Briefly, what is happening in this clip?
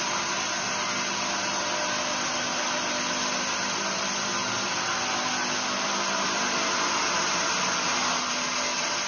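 Band sawmill running, with a few scattered knocks as a teak slab is handled.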